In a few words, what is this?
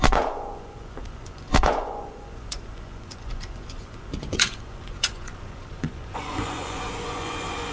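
pistol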